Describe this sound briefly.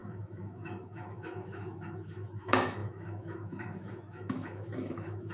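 Kitchen knife chopping a slab of white compound chocolate on a plastic cutting board: a run of small crisp clicks as the blade cracks through the chocolate.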